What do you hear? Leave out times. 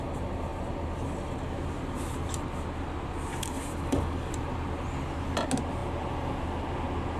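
Folding tray table being pulled out of a train seat's armrest.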